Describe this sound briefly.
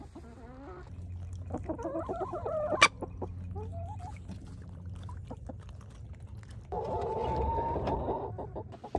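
Backyard hens clucking and calling.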